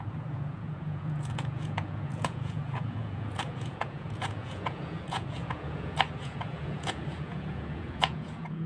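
Kitchen knife slicing green chillies on a plastic cutting board: short, sharp taps of the blade reaching the board, about two a second, at an uneven pace.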